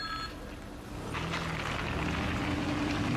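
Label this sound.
crossing bell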